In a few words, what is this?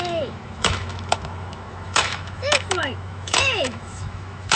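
impacts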